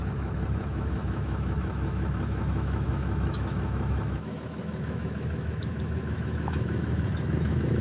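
A large engine running steadily at low speed, its sound shifting slightly about four and a half seconds in.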